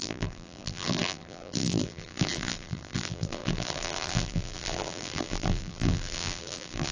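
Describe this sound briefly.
Cardboard packaging being handled and slid open by gloved hands: scattered knocks and taps.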